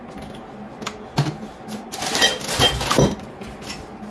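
Small hard objects being handled: scattered light clicks, then a short run of clattering ending in one sharp knock about three seconds in.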